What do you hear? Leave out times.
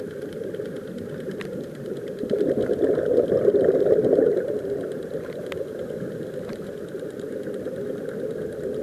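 Muffled underwater noise heard through a waterproof camera housing.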